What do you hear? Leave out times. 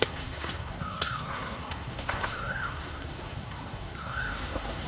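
Macaques splashing in a muddy pond.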